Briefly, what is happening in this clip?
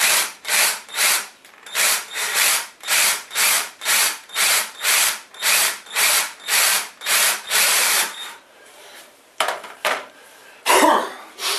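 Cordless drill boring a pilot hole through a printed-circuit-board packing piece into a wooden baseboard.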